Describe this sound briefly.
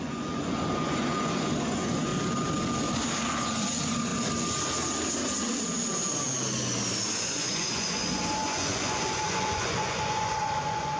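ATR 72 twin-turboprop airliner passing low overhead on landing approach.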